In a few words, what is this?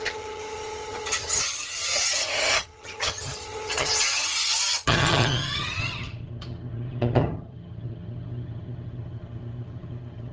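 cordless drill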